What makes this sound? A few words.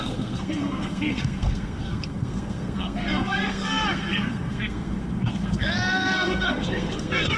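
football players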